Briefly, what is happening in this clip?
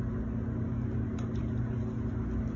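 A steady low mechanical hum.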